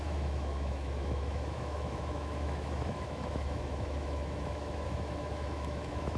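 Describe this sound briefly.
ATV engine running steadily while riding along a dirt trail, with a strong low rumble.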